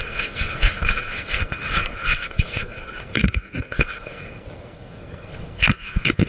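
Rustling and brushing against a GoPro worn by a cat as it moves through dry grass, then several sharp knocks and thuds as the camera jostles. The knocks are loudest and come thick and fast near the end.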